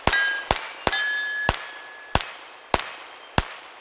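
Seven quick shots from a custom-built Ruger Mark IV 22/45 pistol firing CCI Standard Velocity .22 LR, about one every half second. Each shot is followed by the ring of a struck steel plate on a plate rack.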